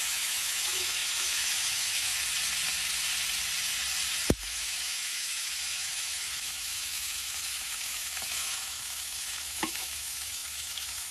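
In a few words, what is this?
frying pan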